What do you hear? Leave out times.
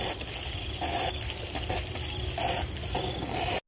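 Outdoor ambience: insects buzzing steadily at a high pitch.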